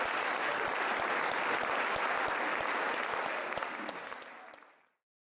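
Audience applauding, a dense even clapping that fades out to silence about four and a half seconds in.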